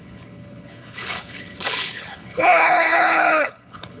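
A bucket of ice water poured over a man, a splashing rush about a second in, followed by a loud, held scream of about a second.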